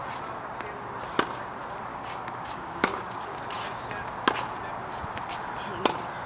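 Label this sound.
tennis racket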